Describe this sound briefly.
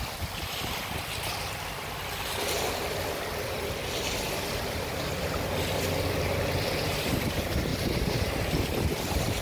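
Gusty wind buffeting the microphone over choppy water, with waves lapping.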